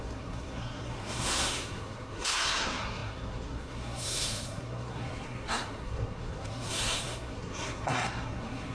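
A man breathing hard through a set of leg extensions: short forceful breaths about every second and a half, one for each rep. The sharpest exhales come about two and a half seconds in and again near the end, over a steady low hum.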